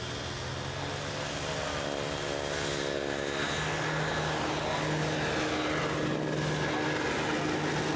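eLazair electric ultralight's twin battery-powered motors and propellers running at takeoff power as it lifts off and climbs toward overhead: a steady hum of several tones that shift about halfway through and grow louder.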